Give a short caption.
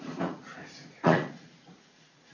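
Irregular knocks and scrapes, about six of them, as a person works over a plastic bucket handling renovation debris.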